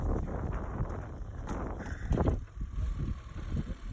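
Wind buffeting the phone's microphone in gusts, loudest at about two and a half seconds and then easing.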